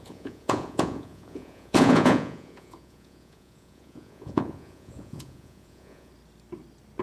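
Metal knocks and clunks as the rotor of a half-horsepower Dayton capacitor-start motor is worked out of its stator by hand. There are two sharp knocks about half a second in, a louder scraping clunk a little over one and a half seconds in, then a few light clicks.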